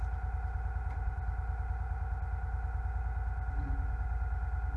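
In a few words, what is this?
boat engine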